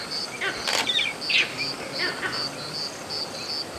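Insect chirping steadily in high, evenly spaced pulses, about three a second. A single sharp click sounds about a second in.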